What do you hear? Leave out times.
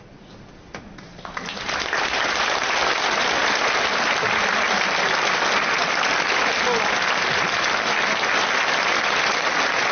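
Concert audience applauding. A moment of quiet.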